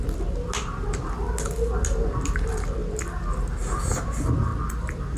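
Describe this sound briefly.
Cooked brown crab being pulled apart by hand and eaten.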